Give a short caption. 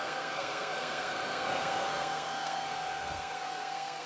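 Kaleido M6 Pro coffee roaster's cooling fan running steadily after the drop, a rushing blow of air with a steady whine, pulling air through the hot freshly roasted beans to cool them.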